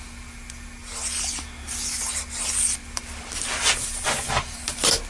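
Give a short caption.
A long steel rule sliding and scraping over a thin sheet of aluminium on a steel-topped workbench, in several rough rubs.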